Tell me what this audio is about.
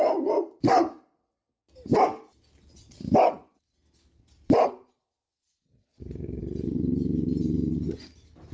Sound effects > Animals
ANMLDog-Samsung Galaxy Smartphone, CU Aggresive Dog Barks and Snarls, Distant Wind Chimes Nicholas Judy TDC
Aggressive dog barking and snarling with some wind chimes in distance. Performed by Brionna's dog, Avery.
aggresive, barking, distance, dog, Phone-recording, snarling, wind-chimes